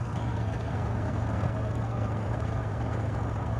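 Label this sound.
engine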